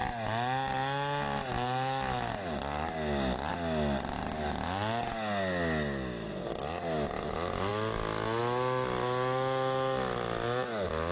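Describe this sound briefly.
MS070 two-stroke chainsaw crosscutting a felled log at full throttle.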